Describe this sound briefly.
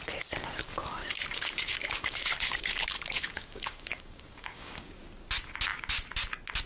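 Gloved hands handling medical supplies on a trolley.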